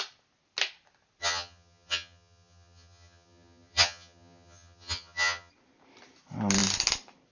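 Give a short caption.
Sharp plastic clicks and snaps from a cordless drill being handled and fiddled with as someone tries to unlock it. There are about fifteen separate clicks at irregular intervals, a few of them longer rasping snaps.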